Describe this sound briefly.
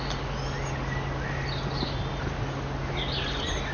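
Small birds singing and calling in trees: scattered short, high chirps and whistles over a steady faint background hiss.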